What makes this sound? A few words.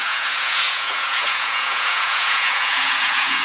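train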